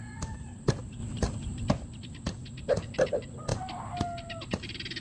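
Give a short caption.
Chickens clucking.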